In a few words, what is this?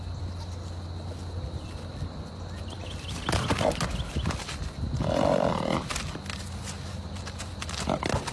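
goat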